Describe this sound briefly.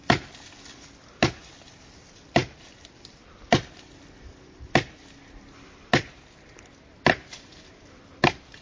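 Wood being chopped.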